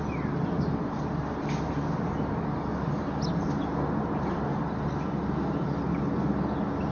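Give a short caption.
Outdoor ambience: a steady rumble of distant traffic, with occasional short bird chirps.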